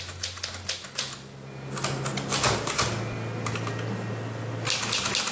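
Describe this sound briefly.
Typing on a Smith-Corona manual typewriter.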